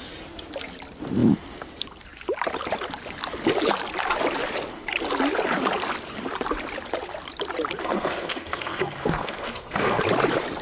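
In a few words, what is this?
paddle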